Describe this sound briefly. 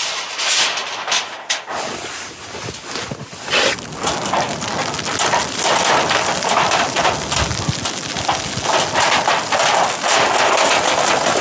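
Gear being handled in snow: rustling and crunching with scattered clicks and light metal clinks as stove-pipe sections and long metal tent poles are moved.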